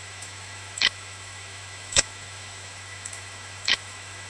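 Three sharp computer mouse clicks, one about a second in, one just past the middle and one near the end, over a faint steady low hum.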